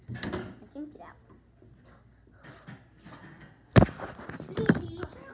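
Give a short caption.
Children's voices and movement.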